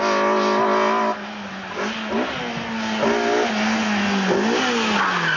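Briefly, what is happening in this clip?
Rally cars driven flat out on a tarmac stage, engines revving up through the gears with a sharp break at each shift.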